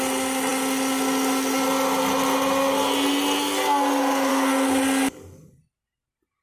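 Hitech bullet blender's motor running steadily, its milling blade dry-grinding roasted gram in the small jar. The motor gets a little louder about four seconds in, then cuts off suddenly about a second later and winds down to silence.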